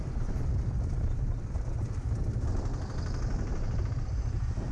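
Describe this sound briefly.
A Yamaha sport motorcycle being ridden, its engine running under a steady, heavy low rumble of wind on the microphone.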